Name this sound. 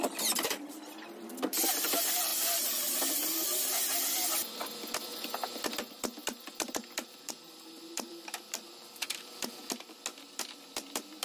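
nail gun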